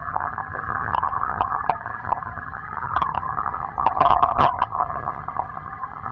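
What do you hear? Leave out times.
Muffled underwater bubbling and gurgling in a fish tank, heard through a submerged camera: a steady, warbling wash with scattered sharp clicks.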